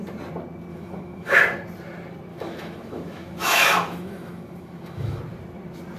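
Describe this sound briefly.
A man breathing hard while he hangs between pull-up reps.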